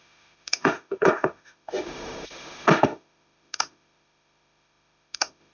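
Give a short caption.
Scattered clicks and taps of a computer mouse and keyboard as a presentation is closed.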